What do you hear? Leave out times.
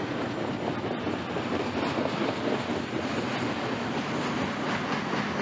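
Double-stack container freight train rolling past, the steady rumble of its cars and wheels clicking on the rails.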